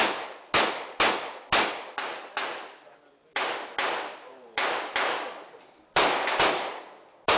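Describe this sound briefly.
Pistol shots fired in quick pairs.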